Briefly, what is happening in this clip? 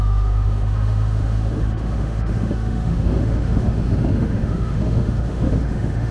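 ATV engine running steadily under way on a dirt road.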